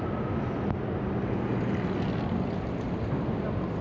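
Steady city street traffic noise, with a single click about a second in.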